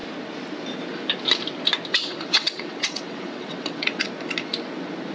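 Small steel bolts and chrome acorn nuts clicking and clinking in the hands as they are fitted to an aluminum engine top plate, about a dozen light metallic ticks over a few seconds, over a steady background hum.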